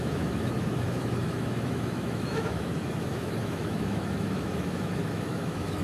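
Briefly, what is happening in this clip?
Steady rumble inside a moving city bus: engine drone and road noise while the bus drives along.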